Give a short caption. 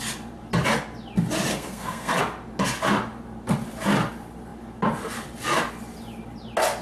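A 10-inch steel taping knife scraping stiff, half-set joint compound across a drywall ceiling patch, in short irregular strokes.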